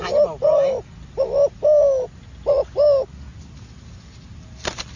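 Spotted dove cooing: seven short coos in three phrases of three, two and two notes, ending about three seconds in. A single sharp click comes near the end.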